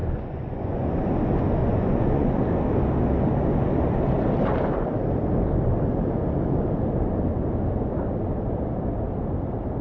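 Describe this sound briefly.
Fast-moving lazy-river current churning and lapping around a camera riding at the waterline, a steady, muffled rush.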